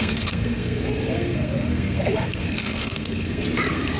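Spectator-area ambience at a drag strip: a steady low rumble with faint, indistinct voices, a sharp click just after the start and a few lighter clicks near the end.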